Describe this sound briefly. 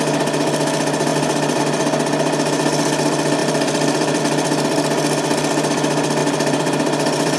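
Super 8 film projector running, its mechanism clattering steadily without change, picked up by a camcorder's microphone.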